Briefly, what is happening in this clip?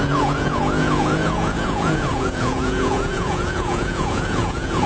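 Police car siren heard from inside the patrol car's cabin during a pursuit.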